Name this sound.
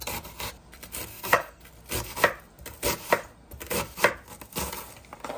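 knife chopping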